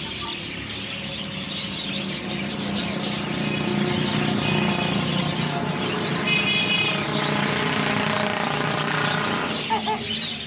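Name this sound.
rooster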